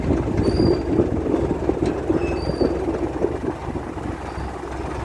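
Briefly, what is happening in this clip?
Steady road noise and body rattle of a vehicle driving along a paved road, heard from on board.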